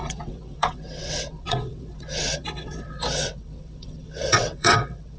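A metal spoon and fork clink and scrape against a stainless steel pot, a handful of sharp clinks with the loudest near the end. Softer eating noises come in between.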